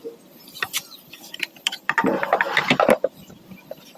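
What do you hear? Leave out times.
Light clicks and knocks of a hard white plastic cover being handled and fitted onto the back of a refrigerator above the compressor.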